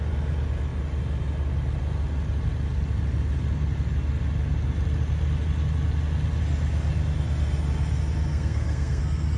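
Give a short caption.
Garden tractor engine running steadily.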